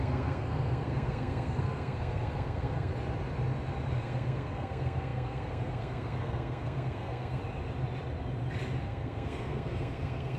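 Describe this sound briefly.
Budapest Metro M4 Alstom Metropolis train running through a tunnel, heard from inside the front car: a steady low rumble of wheels and running gear.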